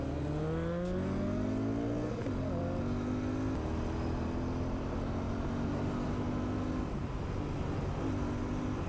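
Royal Enfield Continental GT 650's parallel-twin engine, fitted with an aftermarket Powerage exhaust, accelerating hard. The pitch climbs for about three seconds, drops at an upshift, then runs fairly steady in the higher gear, with wind noise underneath.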